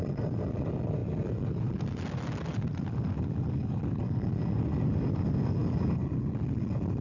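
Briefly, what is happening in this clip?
Tour helicopter's engine and rotor noise heard from inside the cabin in flight: a loud, steady low rumble with a faint high whine over it.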